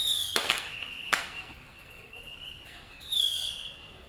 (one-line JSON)
{"title": "Zhongshan Rd., Shalu Dist. - Matsu Pilgrimage Procession", "date": "2017-02-27 09:57:00", "description": "Firecrackers and fireworks, Traffic sound, Baishatun Matsu Pilgrimage Procession", "latitude": "24.24", "longitude": "120.56", "altitude": "14", "timezone": "Asia/Taipei"}